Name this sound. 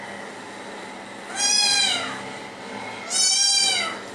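kitten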